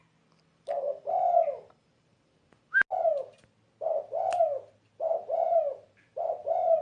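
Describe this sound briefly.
Spotted dove (derkuku) cooing.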